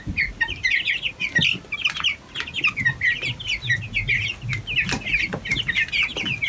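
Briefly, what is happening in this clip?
A flock of young broiler chickens, white broilers and Sasso, peeping constantly in short high chirps while eating from a feed dish, with scattered sharp clicks of pecking.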